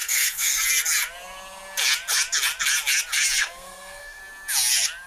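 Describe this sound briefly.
Handheld rotary nail grinder whining as it files a dog's toenails. Its pitch dips and recovers each time it bears on a nail, with a gritty grinding sound in about four passes.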